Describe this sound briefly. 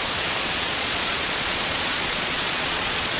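Television static: a steady hiss of white noise like an untuned analogue TV.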